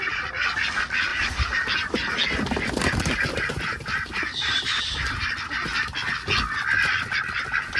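A flock of domestic ducks quacking and chattering without a break, many raspy calls overlapping.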